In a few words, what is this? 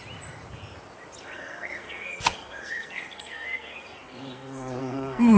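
bee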